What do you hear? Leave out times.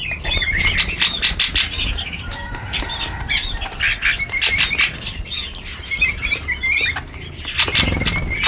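Small songbirds chirping and twittering at a seed feeder, with short high whistled notes.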